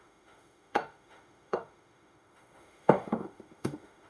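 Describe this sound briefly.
Glass bottles and a glass dish clinking and knocking on a countertop as they are handled and set down: about seven sharp knocks, some doubled.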